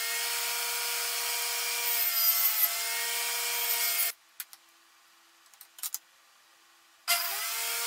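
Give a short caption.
Table saw running and cutting wood, its motor pitch dipping and recovering several times as the blade takes the load. It stops suddenly.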